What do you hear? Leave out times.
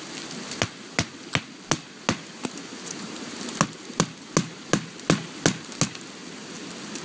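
Wooden baton knocking on the spine of a Condor Bushlore knife, batoning the blade down through a small trunk.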